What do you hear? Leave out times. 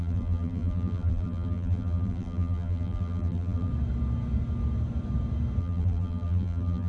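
Cabin noise of a CRJ700 regional jet descending on approach, heard from a seat near its rear-mounted GE CF34 turbofans. It is a loud, steady drone with a deep rumble and a few thin, high whining tones held at constant pitch.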